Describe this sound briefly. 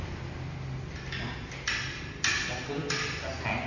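Plastic clicks and scrapes from a PVC chicken drinker line with red nipple-drinker cups being handled against its metal support rail, over a steady low hum.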